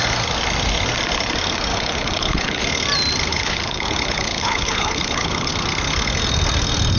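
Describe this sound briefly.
BMX bike rolling over wet skatepark concrete.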